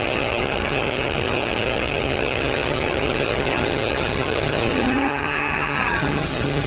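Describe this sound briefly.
A boy's wordless cries.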